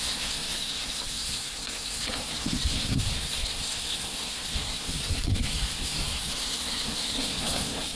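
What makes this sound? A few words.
grilling meat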